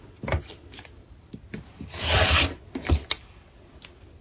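Rotary cutter rolling along a quilting ruler through a paper-backed fabric block: one short scraping cut about two seconds in, with a few light clicks and knocks of the ruler and cutter being handled.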